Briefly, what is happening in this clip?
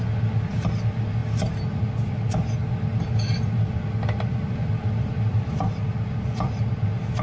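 Cleaver slicing bitter gourd on a round wooden chopping block.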